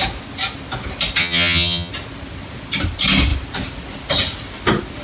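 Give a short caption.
Irregular light clicks and knocks of a hook rack being fitted by hand onto a garage door's vertical strut.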